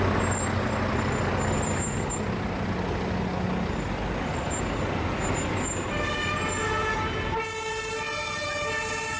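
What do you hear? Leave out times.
Convoy of fire trucks driving past, their heavy diesel engines and tyres running steadily.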